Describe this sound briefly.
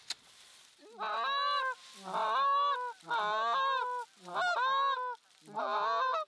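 Geese calling.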